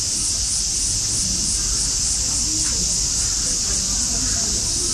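Steady, high-pitched chorus of insects pulsing about three times a second, over faint crowd chatter.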